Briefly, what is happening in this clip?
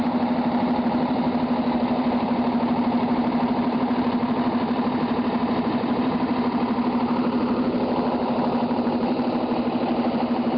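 Diesel engine of a New Flyer D40LFR transit bus running steadily, heard from inside the bus.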